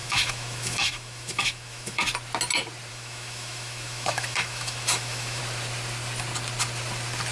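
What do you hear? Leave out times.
Chef's knife slicing through a gimbap roll and knocking on a wooden cutting board.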